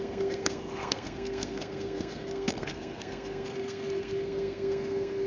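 Scattered clicks and rustles as a nylon mesh keep-net holding a tilapia is handled, over a steady droning hum.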